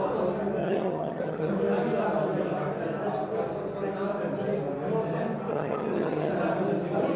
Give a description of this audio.
Český Krumlov, Tschechische Republik, Restaurace U Zelené Ratolesti, Plešivec 245, 38101 Český Krumlov